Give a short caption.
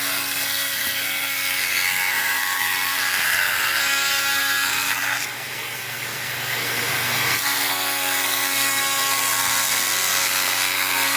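Bench spindle moulder running, its cutter shaping the edge of wooden door parts as they are fed past by hand. The hum is steady, with its tone shifting a few times as the cutter's load changes.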